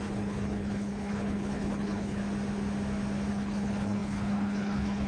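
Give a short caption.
Steady low machinery hum with a fan-like hiss, unbroken throughout.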